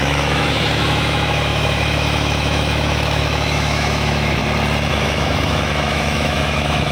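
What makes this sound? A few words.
tractor engine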